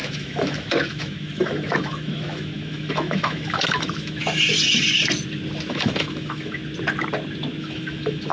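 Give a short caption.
Scattered sharp knocks, clicks and taps of fishing gear and a fish being handled on the deck of a small boat.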